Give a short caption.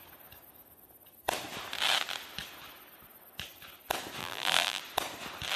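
Consumer aerial fireworks going off.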